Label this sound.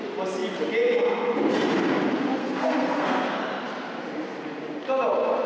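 voices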